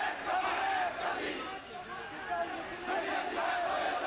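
A crowd of marchers shouting protest slogans together, many voices overlapping.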